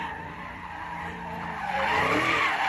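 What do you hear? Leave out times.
Dodge Charger Hellcat's supercharged V8 revving hard while the car spins donuts, the revs climbing and falling over and over. The rear tyres squeal and skid on the asphalt, and the noise drops away briefly a few times between spins.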